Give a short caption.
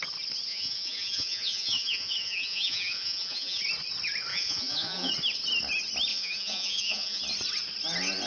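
Dawn chorus: many birds chirping and whistling over a steady high insect drone.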